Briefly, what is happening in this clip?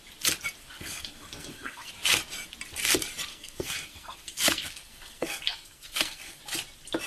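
Cleaver chopping chilies on a wooden board.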